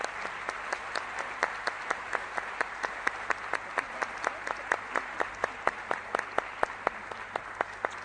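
Audience applauding steadily. One nearby pair of hands claps sharply and evenly, about four claps a second, over the massed clapping.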